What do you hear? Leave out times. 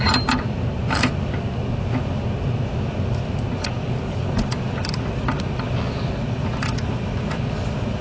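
Scattered light metallic clicks and clinks of hand tools against a new oxygen sensor being threaded into the exhaust manifold and fitted with a slotted sensor socket and ratchet, over a steady low rumble.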